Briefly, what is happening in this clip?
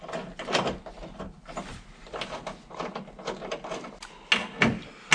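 Small metal clicks and rattles of bolts, nuts and a steel bracket being fitted by hand.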